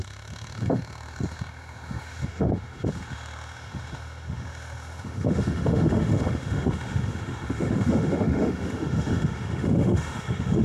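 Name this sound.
tractor engine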